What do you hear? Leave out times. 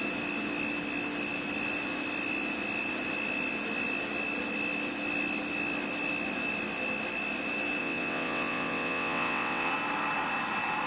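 Rüsch RDU beam drilling and sawing line running: a steady machine whine made of several constant tones over a hiss.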